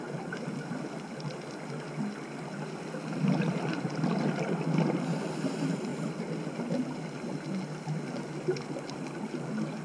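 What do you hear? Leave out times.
Underwater sound through a camera housing.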